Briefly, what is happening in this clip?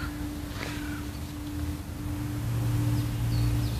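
Wild birds calling.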